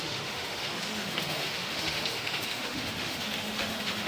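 Heavy rain with hail falling on a wet street: a dense, steady hiss of rain with many scattered sharp ticks of hailstones striking the ground.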